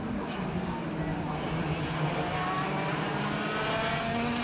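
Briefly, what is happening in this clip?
A pack of Junior TKM racing karts' two-stroke engines revving hard as they pass close by, many pitches rising and falling over one another.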